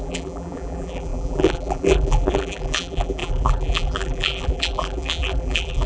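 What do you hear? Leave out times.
Close-up crunching and chewing of crisp, unripe water mango (mangga air): many sharp, irregular crunches as the firm flesh is bitten and chewed.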